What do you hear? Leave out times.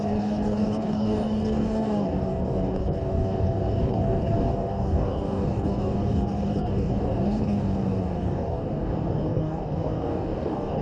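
Formula Ford 1600 race car's Ford Kent four-cylinder engine running hard, heard from on board, over heavy wind rush. Its pitch climbs slowly and jumps abruptly several times as the driver changes gear.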